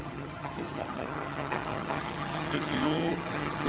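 A road vehicle's engine running as a steady low rumble that grows louder in the second half, under voices talking.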